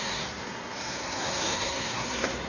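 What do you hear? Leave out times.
Road traffic.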